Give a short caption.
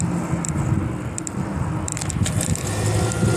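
A bicycle being ridden: loose parts rattle and click over the pavement, and wind rumbles on the microphone.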